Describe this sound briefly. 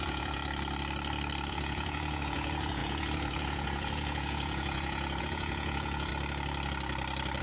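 New Holland 3600-2 tractor's three-cylinder diesel engine running steadily under load while pulling a seven-tine cultivator through dry soil.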